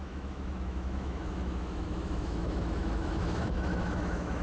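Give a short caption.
Low, steady engine rumble of a vehicle, growing steadily louder.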